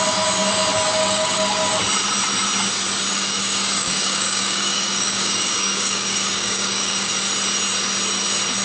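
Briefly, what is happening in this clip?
Stepper motors of a homemade CNC router whining steadily as the machine drives its axes back to the zero point.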